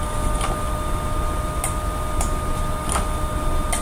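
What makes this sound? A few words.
computer mouse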